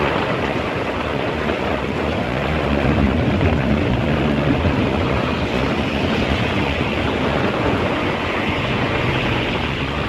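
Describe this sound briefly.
Heavy tropical downpour pouring steadily, with wind gusting through trees.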